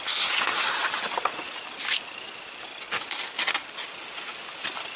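Book pages being handled and turned: a rustle of paper at the start, then a few light ticks and rustles. A faint steady high tone runs underneath from about two seconds in.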